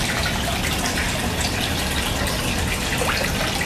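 Steady splashing of water pouring from a pipe outlet into a small pond.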